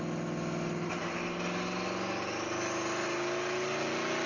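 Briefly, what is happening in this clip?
Twin-turbocharged aluminum 5.3 L LS V8 in a Lexus IS300 making a full-throttle dyno pull at about 17 psi of boost.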